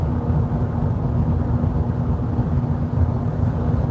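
Steady low room rumble with a faint constant hum, unchanging throughout.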